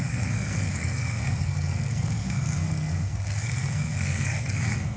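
V8 engines of several demolition derby cars running loud, their pitch wavering a little as they rev and idle.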